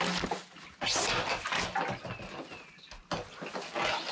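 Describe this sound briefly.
Rusty steel well drop pipe being pulled by hand out of a cistern, scraping and knocking against the concrete edge and the ground in irregular bursts.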